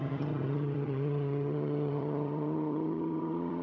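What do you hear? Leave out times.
Modified car engines revving hard.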